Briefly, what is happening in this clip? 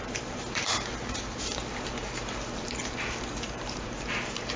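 Glossy Panini Prizm football cards being flipped through by hand, with a few short sharp card snaps and clicks.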